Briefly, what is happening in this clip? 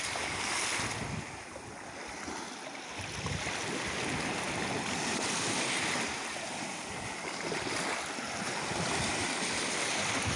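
Small sea waves breaking and washing up a sandy shore.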